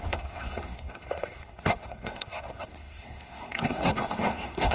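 Handling noise from a cardboard toy box being moved and set upright in snow: scattered soft rustles and taps, with one sharp click about two seconds in and a few more small taps near the end.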